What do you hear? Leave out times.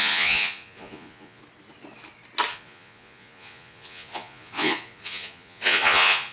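Cordless drill boring out a small copper fastener on a metal taillight bracket, run in four short bursts with its whine rising and falling as the trigger is eased. Light clicks and knocks of the metal part being handled come between the runs.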